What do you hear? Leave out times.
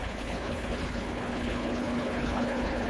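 Jeep Wrangler Rubicon's engine running steadily with a low hum.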